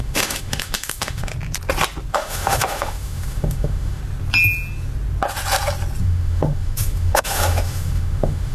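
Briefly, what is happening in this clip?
Dry hamster snacks (dried fruit and vegetable chips, a dried herb and flower mix) rustling as they are scooped out of plastic storage containers and poured into a glass jug. Plastic lids click and the scoop clinks against glass and plastic.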